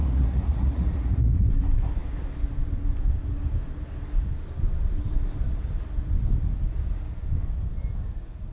瑞芳車站, New Taipei City - In the train station platform
In the train station platform, Traveling by train, Train arrival platform
Zoom H4n+ Soundman OKM II
Ruifang District, New Taipei City, Taiwan, 29 June 2012